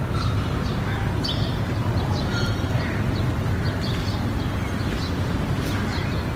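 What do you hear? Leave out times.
Steady low hum of distant city ambience with small birds chirping briefly and repeatedly throughout, including a short rapid trill late on.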